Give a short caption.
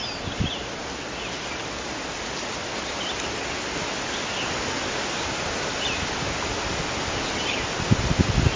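Strong typhoon wind rushing through tree foliage: a steady, even hiss that slowly grows a little louder.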